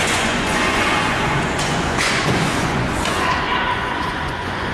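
Ice hockey play in an indoor arena: a series of sharp clacks of sticks and puck against sticks, pads or boards, the loudest one near the end, over a steady hiss of rink ambience.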